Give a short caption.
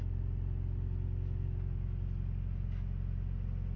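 Toyota pickup truck's engine idling steadily.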